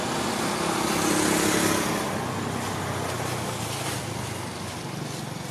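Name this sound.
traffic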